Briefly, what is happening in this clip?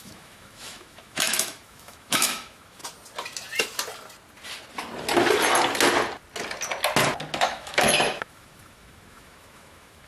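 Masking tape being pulled off the roll, torn and pressed onto plastic toy body parts: scattered clicks and taps of handling.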